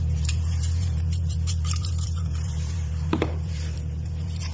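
Black pepper being shaken or ground over the salmon: a run of small dry ticks and scratches, with two sharper clicks a little past halfway, over a steady low hum.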